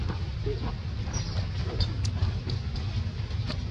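Outdoor background: a steady low rumble with scattered faint clicks and ticks, and no clear monkey call.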